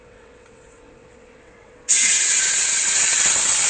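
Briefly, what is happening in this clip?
Yogurt-and-spice-marinated chicken hitting a hot pot and sizzling hard with rising steam.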